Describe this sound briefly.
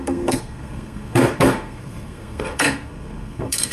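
A dozen or so separate sharp clinks and knocks of metal espresso tools being handled and set down: the grinder's stainless dosing cup and the portafilter.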